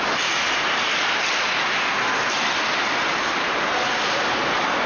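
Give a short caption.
Steady hiss of skates scraping the ice during an ice hockey game, with a few faint clicks from sticks and puck.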